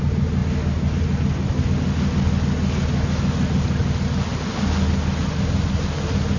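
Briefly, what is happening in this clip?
Boat engine running steadily with the boat under way, a constant low drone, over the rushing water of the churning wake.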